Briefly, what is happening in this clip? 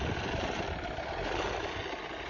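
Off-road 4x4's engine running steadily under load as the vehicle crawls nose-up out of a steep dirt gully.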